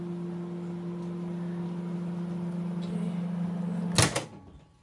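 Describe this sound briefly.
Panasonic microwave oven running with a steady low hum while a crisp packet burns inside.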